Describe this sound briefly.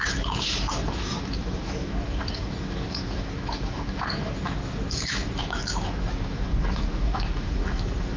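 A person quietly chewing crispy fried chicken wings and egg rolls.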